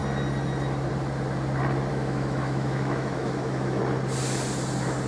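A Class 313 electric multiple unit standing at the platform, its onboard equipment giving a steady low hum. About three and a half seconds in comes a short high hiss of released air, typical of the train's brake air system.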